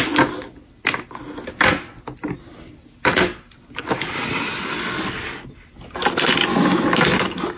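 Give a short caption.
Lipstick cases clicking and clacking as they are pulled out of a clear acrylic organizer and set down one after another on a wooden tabletop, in irregular runs of sharp taps.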